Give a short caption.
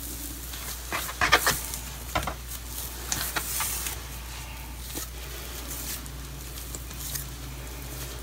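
Hands kneading and patting a ball of bread dough on a plastic cutting board.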